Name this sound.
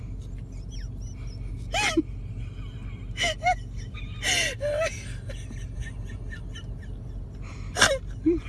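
gasp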